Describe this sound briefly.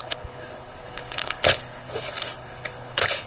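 Plastic lure packaging crinkling as it is handled, in a few short rustles.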